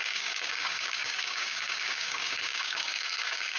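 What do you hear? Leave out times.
Raw pork loin slices sizzling loudly and steadily in hot oil in a de Buyer iron frying pan as they are laid in with chopsticks, four slices in all, with an occasional faint knock.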